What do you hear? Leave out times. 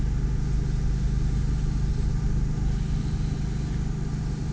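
Steady low rumble with a constant low hum.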